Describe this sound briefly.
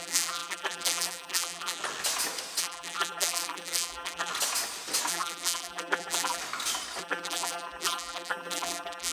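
Sachet packaging-line machinery running, with rapid, irregular clicks and clacks over a steady mechanical din.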